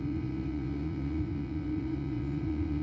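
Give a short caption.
Airliner jet engines droning steadily as heard inside the cabin during the climb after takeoff: a loud, unchanging hum with one strong low tone and fainter steady whines above it.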